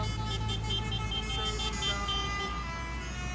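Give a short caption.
Diesel farm tractors running as they drive past in a procession on a wet road.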